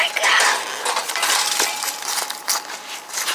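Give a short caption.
Irregular clicks, scrapes and crunches of someone moving about with a phone in hand, the footsteps and handling noise close to the microphone.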